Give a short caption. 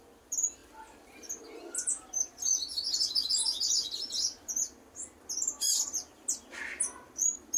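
Caged jilguero finch singing in snatches: strings of short, high chirps.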